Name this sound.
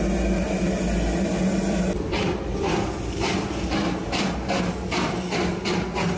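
steam locomotive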